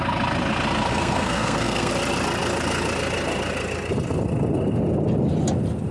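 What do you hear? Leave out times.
A John Deere 5525N tractor's diesel engine idling steadily.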